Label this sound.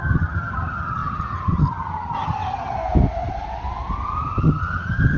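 siren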